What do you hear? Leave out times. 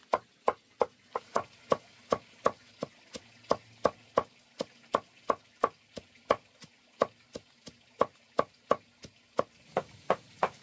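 Long knife chopping banana stem on a wooden board.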